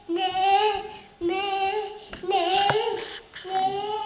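A young girl singing in about four drawn-out phrases, each held for about a second with short breaks between.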